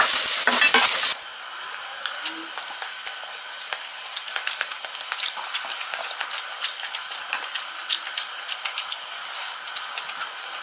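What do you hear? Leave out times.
Sauce, egg and rice sizzling in a hot nonstick wok while a wooden spatula stirs and scrapes.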